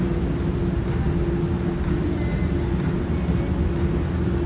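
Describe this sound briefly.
Steady low rumble of room noise in a large gymnasium.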